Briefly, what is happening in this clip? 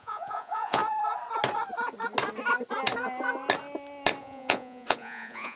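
A cleaver chopping a civet carcass on a wooden stump.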